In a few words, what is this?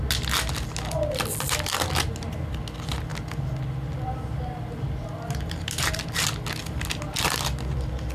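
foil wrapper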